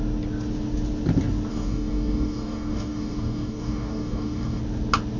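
Small screwdriver prying at the glued plastic seam of a laptop power adapter's case, giving a few faint clicks about a second in and a sharper click near the end. A steady electrical hum runs underneath.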